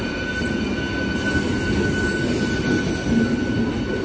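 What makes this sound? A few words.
train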